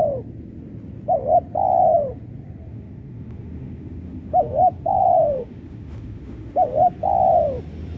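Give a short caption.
Spotted dove cooing.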